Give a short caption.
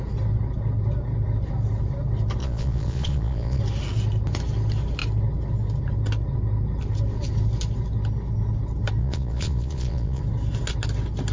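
Plastic clicks, scrapes and light knocks from a DAF truck instrument cluster being taken apart by hand, as the plastic LCD frame comes off and the LCD's ribbon connector is handled, over a steady low hum.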